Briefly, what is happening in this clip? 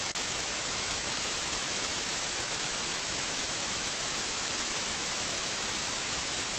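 Loud, steady static hiss like white noise.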